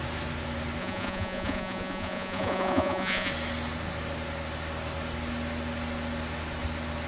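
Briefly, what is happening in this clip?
Steady low mechanical hum of a room appliance, with a few fixed tones in it, as from a fan or air conditioner running in a small bedroom.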